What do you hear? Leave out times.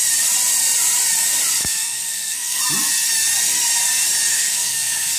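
LEGO Mindstorms robots' electric motors and gear trains whirring steadily with a high whine as the robots drive.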